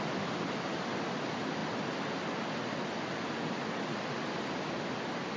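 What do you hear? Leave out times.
Steady, even wash of small ocean waves breaking on a sandy beach, heard from a distance, with no single crash standing out.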